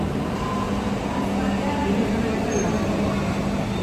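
Jet engines of a taxiing airliner running steadily at low power: an even roar with a constant low hum underneath.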